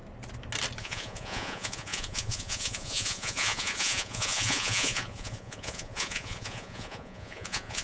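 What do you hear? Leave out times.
Trading-card packs being torn open and their wrappers crinkled, with cards flicked and shuffled in the hands.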